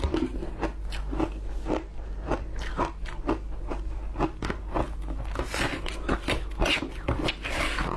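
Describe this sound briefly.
Shaved ice being crunched and chewed close to a clip-on microphone.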